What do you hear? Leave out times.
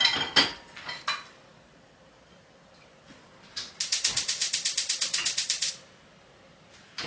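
Kitchen handling sounds: scattered clacks and clatter of a pan, utensils and a tray.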